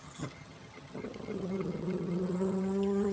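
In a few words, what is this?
animal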